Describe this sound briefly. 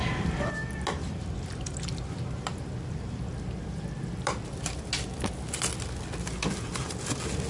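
Spoon stirring thick, creamy buko salad in a glass bowl: soft wet squishing with a few sharp clinks of the spoon against the glass.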